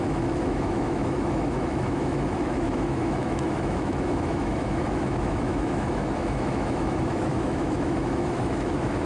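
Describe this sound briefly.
Steady airliner cabin noise from an Airbus A320 descending to land, heard from a window seat beside the wing: engine noise and rushing airflow blend into a constant, unchanging drone with a faint steady high whine.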